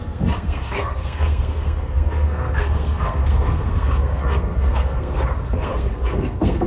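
A puppy making short, repeated whines and yaps, over a steady low hum.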